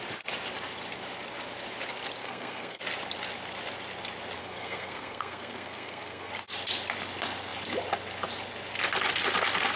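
A few light clicks of a plastic bottle being handled, then, from about eight and a half seconds in, water sloshing inside the capped plastic bottle as it is shaken to mix in a supplement powder; the shaking is the loudest part.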